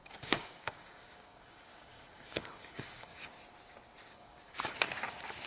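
Cigars and their wrapping being handled by hand: a few light clicks and taps, then from near the end a run of small crackles as the wrapper crinkles.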